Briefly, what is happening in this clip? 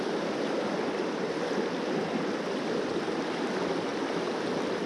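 Mountain stream rushing over rocks through a shallow riffle: a steady wash of white water.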